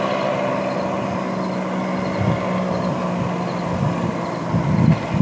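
Powered parachute's engine and propeller droning steadily as the craft flies in on its landing approach. A few low thumps come near the end.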